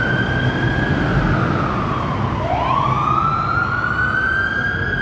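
Fire engine siren wailing. It holds a high pitch, slides down about halfway through, climbs back up, then cuts off suddenly at the end.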